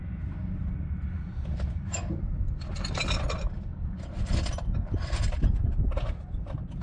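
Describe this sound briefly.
Metal hand tools clinking and knocking in scattered, irregular strikes over a steady low hum.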